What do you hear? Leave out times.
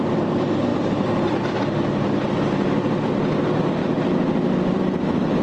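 Mercedes-Benz Actros SLT truck's diesel engine running steadily under way, heard from inside the cab together with road noise, its note drifting slightly up and down as the truck drives along.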